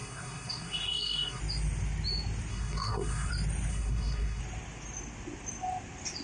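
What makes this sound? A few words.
bird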